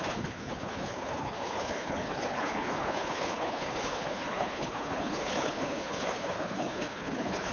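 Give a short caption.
Two Melbourne suburban electric trains passing each other on adjacent tracks, running with a steady rumble.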